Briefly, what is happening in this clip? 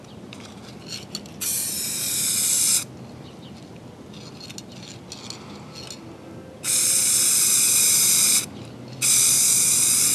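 Aerosol spray paint can spraying in a series of short hissing bursts.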